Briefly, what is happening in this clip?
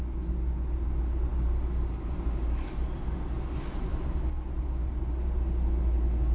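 Engine and tyre noise heard inside a car driving through a road tunnel: a steady low rumble.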